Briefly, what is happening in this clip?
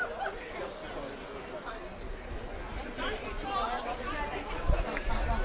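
Football spectators chattering and calling out, several voices overlapping.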